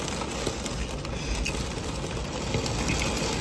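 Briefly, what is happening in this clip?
Rain pattering on a van's windows and body, heard from inside: a steady hiss dotted with many small drop hits, over a constant low rumble of wind.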